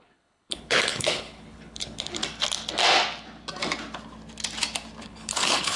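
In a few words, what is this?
plastic lid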